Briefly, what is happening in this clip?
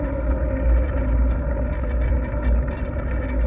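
Wind buffeting the microphone of a bicycle-mounted camera while riding, heard as a heavy low rumble, with a steady hum from the bicycles rolling on pavement and a few faint clicks.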